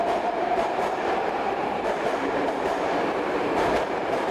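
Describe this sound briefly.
An 81-723.1 metro train departing.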